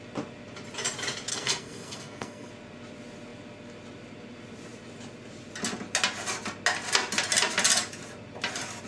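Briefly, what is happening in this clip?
Spatula scraping the bottom of a metal roasting tin in repeated quick strokes, loosening the browned roasting bits.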